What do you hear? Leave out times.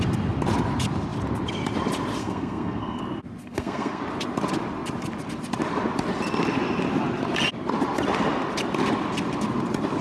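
Tennis balls being struck by racquets and bouncing on an indoor hard court: sharp pops at irregular intervals throughout, over the steady background noise of a large indoor hall.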